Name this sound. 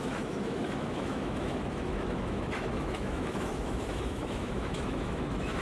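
freight train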